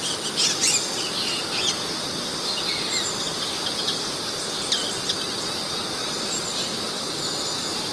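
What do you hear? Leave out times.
Female bull-headed shrike giving its autumn high call (takanaki), sharp rapid notes in several bursts, the shrike's call for staking out a winter territory.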